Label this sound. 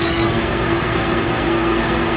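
medical laser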